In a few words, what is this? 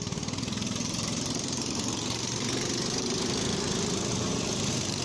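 go-kart engine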